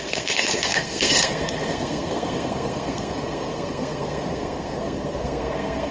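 Small plastic drill-pen tips being handled, giving a handful of light clicks and taps in the first second and a half, then a steady faint hiss.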